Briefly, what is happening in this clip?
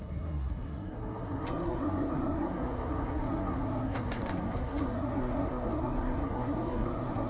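Pro Mod 1967 Mustang's race engine running at low speed as the car rolls along, heard from inside the caged cockpit. The engine note drifts slowly in pitch.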